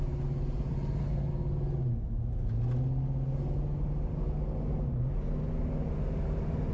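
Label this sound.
car engine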